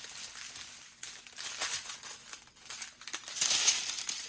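Clear plastic bags of diamond painting drills crinkling as they are handled, with two louder rustles partway through.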